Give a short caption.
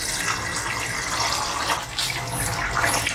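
Chicken-and-chickpea curry simmering in a pot, bubbling and sloshing as a silicone spatula stirs through it.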